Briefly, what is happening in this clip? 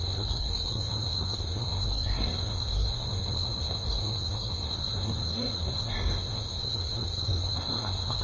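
Insect chorus in a meadow, a steady high-pitched trill that never breaks, over a low rumble.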